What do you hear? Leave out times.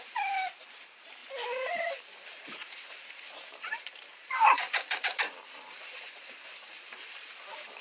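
Pit bull puppies whimpering in short, high whines that fall or waver in pitch.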